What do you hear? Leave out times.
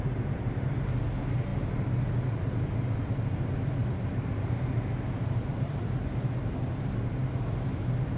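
An R142 subway car running, heard from inside the car: a steady, even rumble with a strong low hum.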